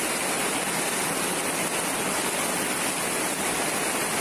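Rain falling steadily on a tarpaulin tent roof overhead: a loud, continuous hiss.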